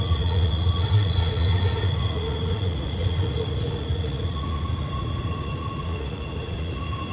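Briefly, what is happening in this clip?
Intermodal freight train of double-stack container well cars and trailer flatcars rolling past with a steady low rumble.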